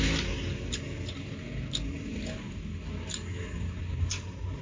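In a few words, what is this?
chewing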